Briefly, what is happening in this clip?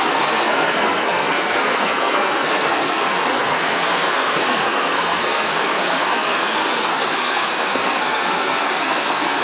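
Chain of Rocks rapids on the Mississippi River: water rushing steadily over the rocks, a continuous even hiss of white water.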